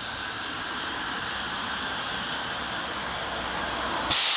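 A homemade mill steam engine with a 3-inch bore and 4-inch stroke runs on steam with a steady hiss. About four seconds in, a much louder steam hiss breaks in suddenly and holds steady: the boiler's pop-off safety valve is blowing off.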